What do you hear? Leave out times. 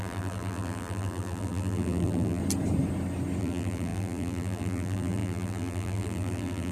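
Steady low drone of a ship's engine and machinery, heard from the open deck.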